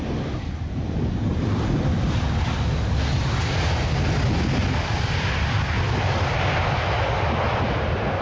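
Airbus A320 jet engines rushing loudly as the airliner rolls out on the runway after touchdown. The noise swells from about one and a half seconds in, over a steady low rumble of wind on the microphone.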